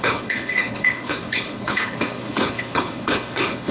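Metal spoon stirring hot cereal in a microwave-safe bowl, clinking against the bowl about four times a second.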